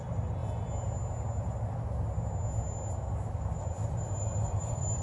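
Small electric foam RC plane's 2205 2300KV brushless motor and propeller in flight, a thin steady high whine that grows a little stronger near the end, over a steady low rumble.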